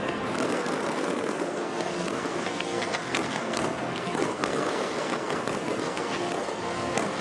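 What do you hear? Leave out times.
Fireworks display: ground fountains and aerial shells going off together, a dense, continuous crackle full of sharp pops.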